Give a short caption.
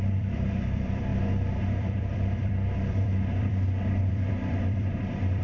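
An engine running steadily, a loud low hum with a rushing noise over it.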